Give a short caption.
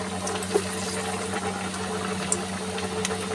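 Mathri dough discs deep-frying in hot mustard oil in a kadhai: a steady sizzle with scattered small pops.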